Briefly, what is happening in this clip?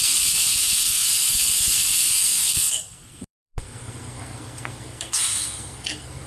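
Stovetop pressure cooker whistling.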